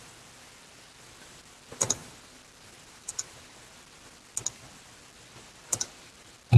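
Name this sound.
computer mouse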